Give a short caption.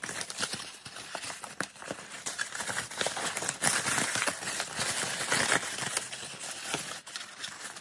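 Creased printer paper of an origami magic ball crinkling and crackling as hands squeeze and flex its folds, a steady run of many small crackles.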